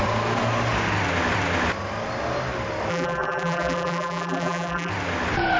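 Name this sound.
car engine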